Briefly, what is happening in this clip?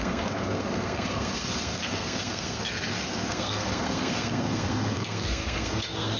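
Food sizzling on a large flat steel griddle while a metal spatula stirs and spreads it, scraping across the metal.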